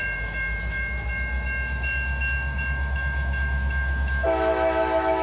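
Diesel locomotive of a CSX train rumbling as it approaches a grade crossing, with the crossing signal bell ringing steadily. The locomotive's multi-chime air horn starts sounding about four and a half seconds in.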